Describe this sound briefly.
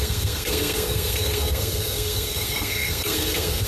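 Miniature park-railway steam locomotive running along the track with a steady low rumble and scattered clicks from the wheels and rails.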